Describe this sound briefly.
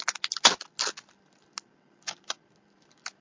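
Basketball trading cards and packaging being handled.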